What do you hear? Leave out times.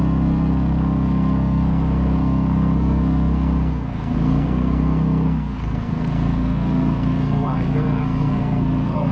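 Suzuki 2.5 hp single-cylinder four-stroke outboard motor running steadily, pushing a small kayak along a canal.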